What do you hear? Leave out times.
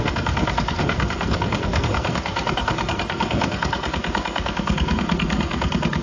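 An engine running steadily with a fast, even pulse.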